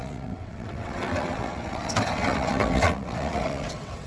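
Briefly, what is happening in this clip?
Pickup truck with a snowplow working wet snow: the engine runs with a steady low hum while the steel plow blade scrapes and pushes slush across the pavement.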